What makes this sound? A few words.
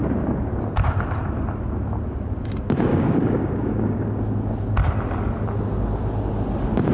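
fireworks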